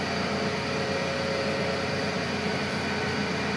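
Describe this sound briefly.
Milling machine running steadily with its spindle gears whining as a small drill bores a pilot hole in a steel driveshaft flange.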